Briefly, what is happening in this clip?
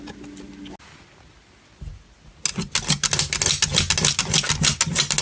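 Dachshund's claws scratching rapidly at a mesh window screen.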